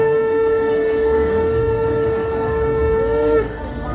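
Conch shell (shankha) blown in one long steady blast lasting nearly four seconds and breaking off just before the end, as an auspicious sound during the ritual welcome of the groom.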